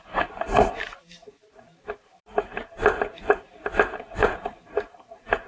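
Hard plastic clicks and knocks from a Dyson Cinetic Big Ball vacuum's ball shell being seated by hand, the loudest cluster about half a second in. Then a run of sharp ticks as its centre screw is turned in with a screwdriver.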